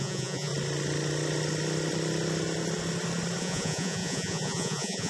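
Motorcycle engine running while riding, heard faint as a low drone whose pitch falls slightly over the first few seconds, then fades out about halfway through.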